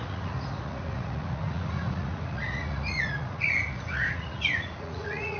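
Wild birds chirping in a handful of short, quickly rising and falling calls over a low steady background rumble, starting about two seconds in. Near the end a steady held tone comes in.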